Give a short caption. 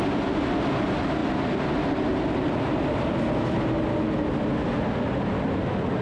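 A 1941 Universal Carrier on the move: its Ford flathead V8 engine running steadily under way, with a dense mechanical clatter from the tracks and running gear.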